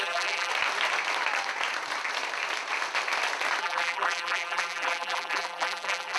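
Theatre audience applauding, many hands clapping continuously.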